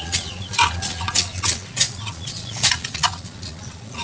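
Ratchet spark plug wrench clicking in short, irregular runs as the spark plugs are screwed back into the cylinder head, over a steady low hum.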